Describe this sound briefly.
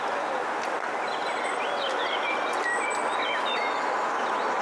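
An approaching train's noise grows steadily louder at a level crossing.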